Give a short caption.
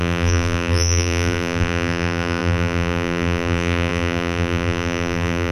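Outdoor ambience: a steady low background rumble with a few faint high chirps and scattered light clicks.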